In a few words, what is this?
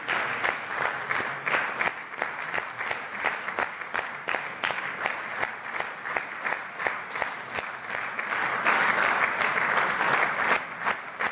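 audience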